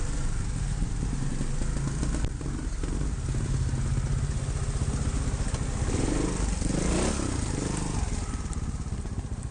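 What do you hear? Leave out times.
Trials motorcycle engines running steadily as the bikes are ridden through a concrete culvert pipe.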